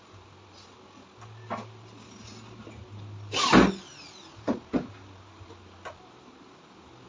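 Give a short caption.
Knocks and clacks of WPC fluted wall panels being handled and fitted into place.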